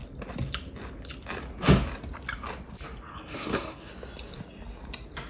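A person eating close to the microphone: quiet chewing, with two louder crunchy bites about two seconds in and near four seconds.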